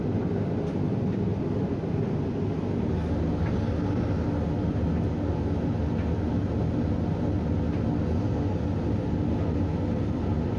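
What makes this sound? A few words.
tumble dryer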